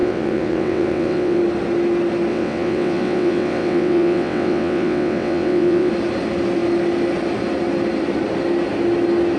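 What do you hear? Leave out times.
Airbus A330-200's jet engines running on the ground: a steady rushing drone with a constant hum.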